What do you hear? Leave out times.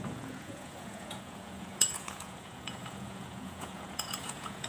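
Wooden spatula stirring and scraping a thick, bubbling rose apple jam mixture in a kadai, with irregular scrapes and knocks against the pan over a low sizzle from the simmering jam.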